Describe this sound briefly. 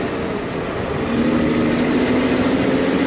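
Truck engine pulling a load of chopped corn across the field, heard from the cab, working up through the gears: a high whine climbs with the revs and drops away at each of about four gear changes.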